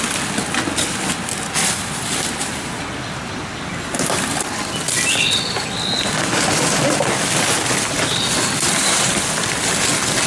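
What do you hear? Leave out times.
Dry leaves, twigs and fern fronds rustling and crackling in irregular bursts as a person scrambles up a steep slope through dense undergrowth.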